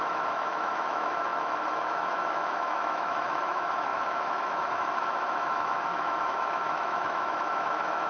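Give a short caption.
Milling machine running, a small end mill taking a light facing cut off the side of a cast eccentric held in a vise. It is a steady whine with one high tone in it.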